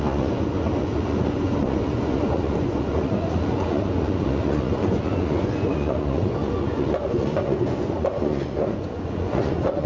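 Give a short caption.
Meitetsu 6800 series electric train running along the line: a steady rumble of wheels on rail with scattered clicks from the track.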